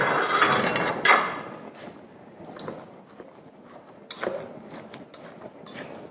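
A utensil scraping and knocking against a stainless steel mixing bowl as boiled potatoes are stirred and mashed by hand. It opens with a loud, ringing metal scrape lasting about a second and a half, then lighter scrapes and taps come on and off.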